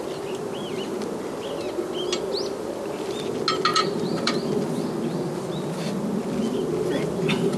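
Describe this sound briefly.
Steady buzzing of a flying insect, with faint bird chirps.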